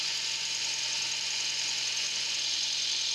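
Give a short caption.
Nissan Versa four-cylinder engine idling steadily and evenly, with no misfire to be heard now that the cylinder 4 ignition coil has been replaced. A steady high hiss of background noise runs over it.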